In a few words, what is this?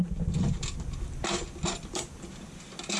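hammer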